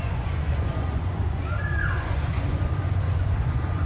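Crickets chirping in a steady high drone over the low, steady rumble of an arriving diesel train.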